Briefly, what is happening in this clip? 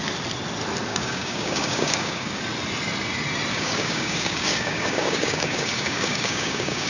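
RC4WD Timberwolf radio-controlled scale crawler driving over dirt and leaf litter: a steady hiss of tyres and ground noise, with scattered crackles and clicks and a faint, steady high whine.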